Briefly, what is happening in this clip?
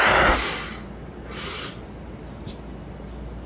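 A man breathing close to the microphone: four soft breaths and sighs.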